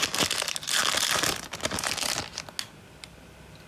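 Wrapper of a Topps Turbo Attax F1 trading-card booster pack crinkling and tearing as it is opened, loudest about a second in. The rustling stops about two and a half seconds in, leaving a few faint clicks.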